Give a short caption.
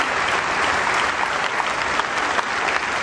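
Large audience applauding steadily.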